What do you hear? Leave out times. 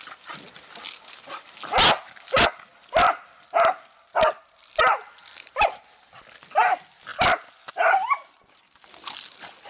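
Small dachshund–beagle mix dogs barking while they play in the spray of a garden hose.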